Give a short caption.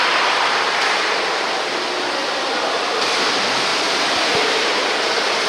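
Steady churning and splashing of water from water polo players swimming and fighting for the ball in the pool.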